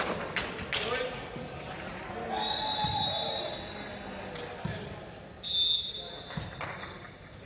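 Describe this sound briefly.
Echoing sports-hall sound between volleyball rallies: indistinct players' voices, a ball thudding on the hardwood floor several times, and two brief high-pitched squeaks.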